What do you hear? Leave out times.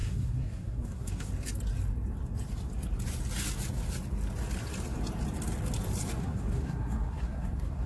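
Eating sounds inside a car: chewing and the rustle and crinkle of paper food wrappers, in scattered short clicks and scrapes. Under them runs the car's steady low hum.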